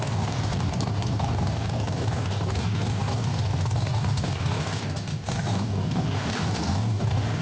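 Rock-crawling buggy's engine running loud and steady at low revs as the buggy crawls up a rocky ledge.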